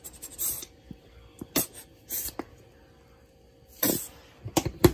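Spicy brown mustard squirted from a squeeze bottle in several short, hissing spurts, with a quick cluster of them near the end.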